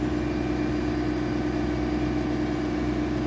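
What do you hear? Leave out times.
Boat engine running steadily while under way, with water washing along the hull.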